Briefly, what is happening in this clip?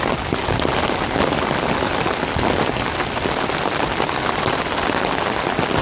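Heavy rain falling steadily on trees, grass and a waterlogged field, with many sharp close drop hits through the steady hiss.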